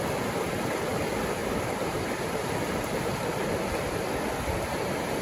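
Shallow river rapids rushing over rocks: a steady rush of water.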